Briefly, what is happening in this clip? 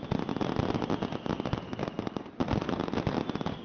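Dense barrage of aerial firework shells bursting without pause, many overlapping bangs and crackles running together.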